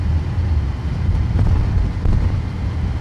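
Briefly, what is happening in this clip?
Low, steady rumble of city road traffic heard from a moving vehicle.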